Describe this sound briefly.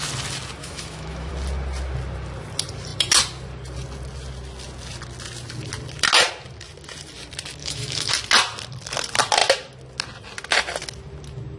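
Wrapping material handled, crumpled and torn by hand while stones are being packed.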